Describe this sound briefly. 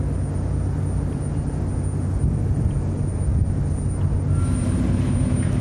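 Diesel engine of heavy construction machinery running steadily, with a few short high beeps now and then.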